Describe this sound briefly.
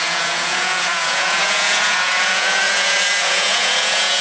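Several tuned Yamaha RX-King two-stroke single-cylinder motorcycles racing at high revs, their buzzing engines overlapping, with the pitch rising and falling again and again as they accelerate and ease off.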